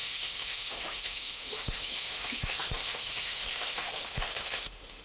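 Green chillies sizzling hard in hot oil in a kadai, a steady loud hiss that eases off about four and a half seconds in, with a few light knocks along the way.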